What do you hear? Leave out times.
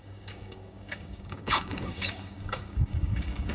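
Footsteps on gravel and a door being unlatched and pushed open.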